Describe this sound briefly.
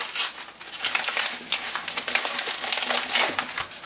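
A padded kraft-paper envelope lined with bubble wrap being torn open and worked apart by hand: after a brief pause, a dense, irregular run of paper tearing, rustling and crinkling.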